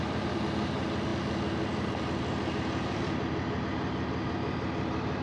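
An engine idling steadily in the background: an even drone with a fast, regular pulse.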